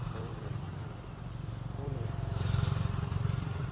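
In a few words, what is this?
ambient noise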